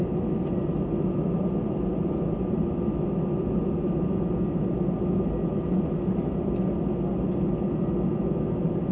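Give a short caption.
Cabin noise inside an Airbus A319 taxiing: the engines run at low taxi thrust, giving a steady hum with a thin constant whine and no build-up of power.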